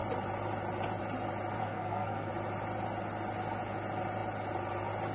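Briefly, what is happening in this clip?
Heavy diesel engine idling steadily, a low even hum.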